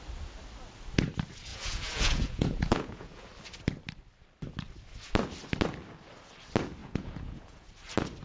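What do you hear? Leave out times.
The 5035 Hurrican fireworks battery firing shot after shot.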